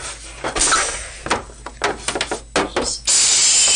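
Small plastic toy animal figures knocking and clattering on a wooden tabletop, several sharp taps, then a loud steady rubbing noise over the last second as figures are pushed across the table.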